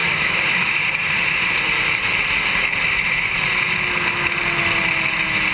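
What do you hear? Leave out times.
2007 Honda CBR600RR's inline-four engine heard from an onboard camera at racing speed, its pitch rising and falling with throttle and gear changes, under a steady rush of wind noise.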